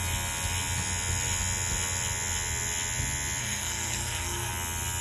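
Bronc V10 Hummingbird rotary tattoo machine running steadily at 7 volts with a needle cartridge fitted: its Swiss motor gives an even, quiet hum.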